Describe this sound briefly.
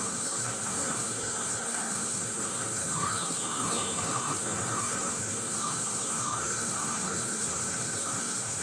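Gibbons calling.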